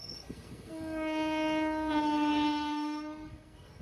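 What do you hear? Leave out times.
Passenger train running on the rails, with a steady rumble and rattle of wheels over the track.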